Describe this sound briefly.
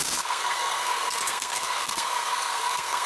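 Arc welding on steel.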